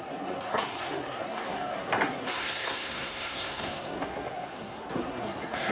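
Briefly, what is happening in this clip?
A diesel-hauled passenger train running past.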